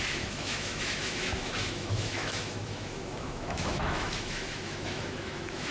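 Paint roller swishing back and forth over a sheet of wallpaper laid on the floor, in repeated soft strokes, with one louder thud about three and a half seconds in.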